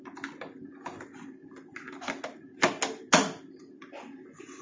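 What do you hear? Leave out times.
Hard plastic clicks and knocks as the parts of a Hotpoint dishwasher filter, a plastic cup and a fine-mesh insert, are handled, fitted together and set down on the worktop. About a dozen sharp clicks come at irregular intervals, over a steady low hum.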